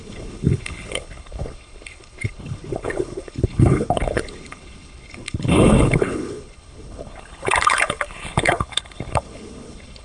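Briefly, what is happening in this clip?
Muffled water movement heard through an underwater camera housing.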